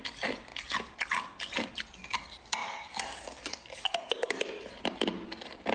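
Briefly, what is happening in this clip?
Hard clear ice being bitten and crunched between the teeth: a continuous, irregular run of sharp cracks and crunches.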